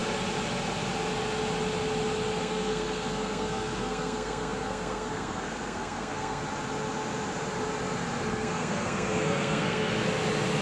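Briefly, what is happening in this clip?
Taiwan Railway EMU500 electric multiple unit standing at the platform with a steady electrical hum.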